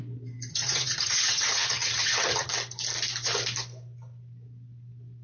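Wrapper of a Fleer Ultra hockey card pack crinkling as it is torn open and pulled off the cards, for about three seconds, over a faint steady low hum.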